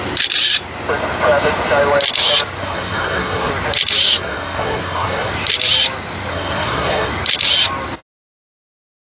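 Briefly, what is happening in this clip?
DJI M300 RTK remote controller sounding its alert.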